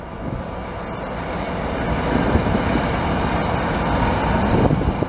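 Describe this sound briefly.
ZSSK class 350 dual-system electric locomotive running light past at close range, growing steadily louder as it draws near. A faint steady whine runs under it.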